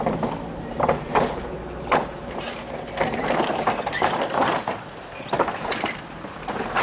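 Loose wooden deck planks of an old suspension bridge knocking and clattering irregularly under a car's tyres as it drives slowly across, with a steady low rumble underneath.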